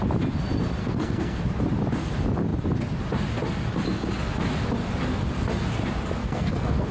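Freight train cars (boxcars, covered hoppers and tank cars) rolling past: a steady rumble of steel wheels on rail, with constant clicking over the rail joints and a couple of faint, brief wheel squeals.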